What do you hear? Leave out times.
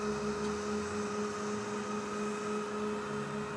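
Engines of a scratch-built twin-jet RC model plane whining steadily at taxi power as it rolls along the ground.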